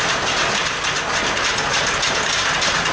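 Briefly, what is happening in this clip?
Tractor-powered homemade garlic harvesting machine running.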